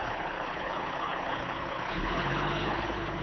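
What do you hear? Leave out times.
Fire truck engines running steadily.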